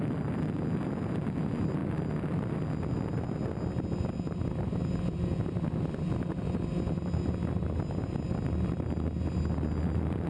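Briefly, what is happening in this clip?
Quadcopter's electric motors and propellers humming right at the onboard camera's microphone, a steady pitched whine.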